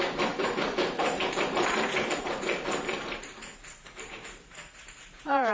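Lightweight model balls rattling rapidly against each other and their container as it is agitated to add energy. The rattle is dense for about four seconds, then thins out and dies away.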